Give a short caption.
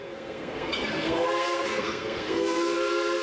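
Reading & Northern 425, a 4-6-2 Pacific steam locomotive, blows its replica CNJ three-chime whistle in the grade-crossing pattern as it passes close: long, long, short, long.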